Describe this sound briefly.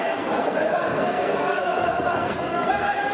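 Voices of coaches and spectators calling out, echoing in a large sports hall, over dull thuds of wrestlers' bodies on the mat.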